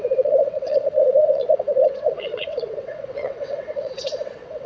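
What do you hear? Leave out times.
Black grouse cocks lekking: an unbroken chorus of their rolling, bubbling coos, with many short high calls over it and a hiss now and then.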